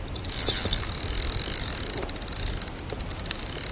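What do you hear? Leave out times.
Spinning reel being cranked, its gears ticking quickly in three long stretches with short pauses, as a hooked rainbow trout is reeled in.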